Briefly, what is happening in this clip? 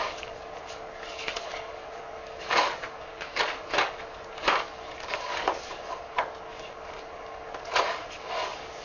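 Chimney inspection camera knocking and scraping against the inside of the flue as it is worked down, with irregular sharp knocks over a loud steady hum.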